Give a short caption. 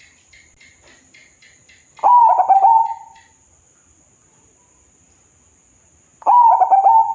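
Zebra dove (perkutut) cooing.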